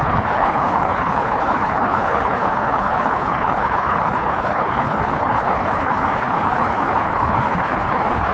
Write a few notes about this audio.
Neskuchny sad. I recorded what was happening around me. Mostly you can hear the sound of passing cars. The evening of January 27, 2020. The sound was recorded on a voice recorder.